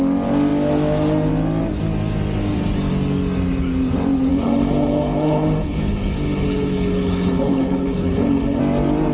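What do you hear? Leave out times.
The 1960 Ferrari 250 GT Drogo's V12 engine under way, heard from inside the cabin. Its note falls and climbs several times as the throttle and revs change.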